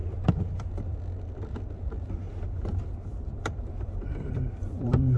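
Scattered sharp clicks and taps of a hand tool against plastic dashboard trim as screws under the glove box are sought out, over a steady low hum.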